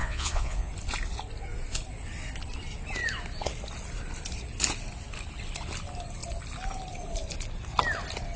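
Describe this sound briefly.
Bare hands working wet mud and muddy water: irregular squelches, wet slaps and small sloshes, with short sucking blips as the mud is pressed and pulled.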